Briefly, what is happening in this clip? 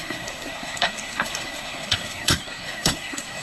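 A screwdriver clicking and tapping against a vacuum brake booster's piston as the lock is fitted onto it: a string of about ten short, sharp clicks at uneven intervals.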